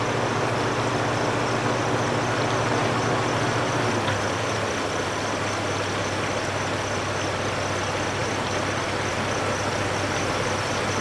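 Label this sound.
creek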